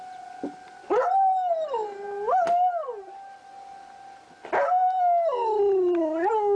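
Dutch shepherd–husky mix dog howling along with a tornado warning siren: two long howls, the first starting about half a second in and the second about four and a half seconds in, each sliding up and down in pitch. The siren's steady tone carries on underneath.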